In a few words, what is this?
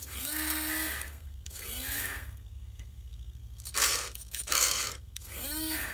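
water pump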